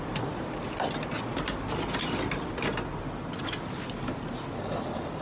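A knife splitting and shaving a thin stick of kindling. There is a sharp crack of the wood about half a second in, then a run of short scraping strokes and small snaps.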